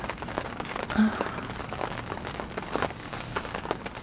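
Rain falling on and around a cotton canvas bell tent, heard from inside: a steady hiss with many separate drop ticks.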